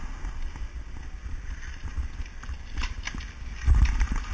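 Low rumble and rattling knocks of a bicycle-mounted camera riding along, with two heavy thumps, about three and a half seconds in and near the end, as the bike bumps from the pavement onto the grass.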